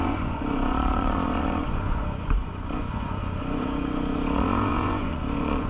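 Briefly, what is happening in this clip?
Single-cylinder Suzuki trail bike engine running with the throttle rising and falling as it rides a rough dirt track, heard from on board the bike.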